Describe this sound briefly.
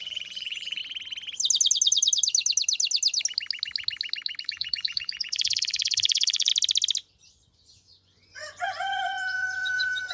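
Male domestic canary singing in breeding condition: long, loud, high rolling trills of rapidly repeated notes, one phrase after another.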